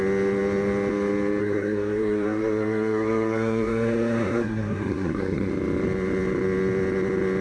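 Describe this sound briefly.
Yamaha RX-King two-stroke single-cylinder engine heard from the rider's seat, its note climbing slowly under acceleration.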